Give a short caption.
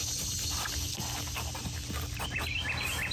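Outdoor ambience.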